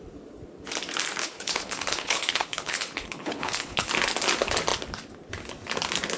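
Cat-treat bag crinkling as it is handled and rummaged through, a dense run of crackles starting about half a second in and stopping near the end.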